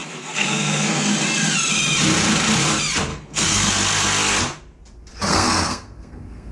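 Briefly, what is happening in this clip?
Power drill running in three bursts.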